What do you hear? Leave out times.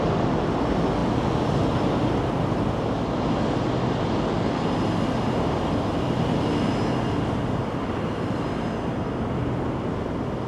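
Steady rushing noise of wind on the microphone from riding a bicycle, mixed with the hum of road traffic.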